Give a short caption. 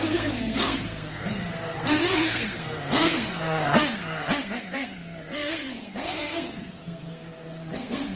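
Nitro glow engine of a Kyosho FO-XX GP radio-controlled car, revving up and down again and again as the car is driven in short throttle bursts.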